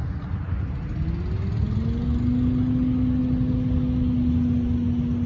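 A motor engine running nearby over low wind rumble. Its pitch rises over about a second, then holds steady and gets a little louder.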